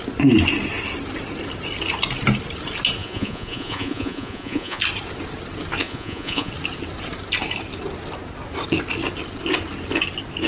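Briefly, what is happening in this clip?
Close-miked eating sounds: wet chewing and smacking of shrimp, with many small clicks.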